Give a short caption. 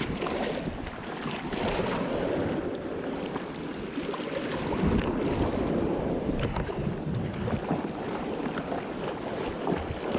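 Sea waves washing and splashing close by, with wind rumbling on the microphone.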